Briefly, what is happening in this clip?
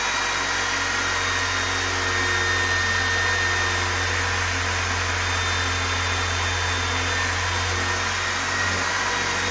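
Corded electric drill running steadily as a slightly blunt metal bit grinds a full-size hole through the steel lid of a drum without a pilot hole.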